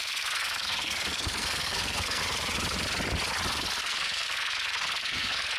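TAM hydrogen-peroxide rocket engines on the rotor tips of the Intora rocket helicopter in flight: a steady, loud rushing hiss with a fast flutter from the spinning blades.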